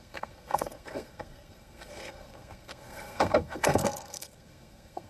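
Scattered sharp clicks and knocks from handling a fishing rod and reel on a boat deck while fighting a hooked line, with a quick cluster of clicks about two-thirds of the way through.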